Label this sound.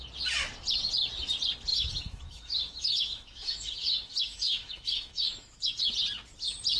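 songbird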